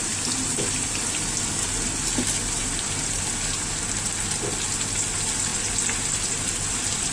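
Onion and spice masala sizzling gently in mustard oil in a steel pan, with a soft scattered patter as cut okra pieces tumble in on top.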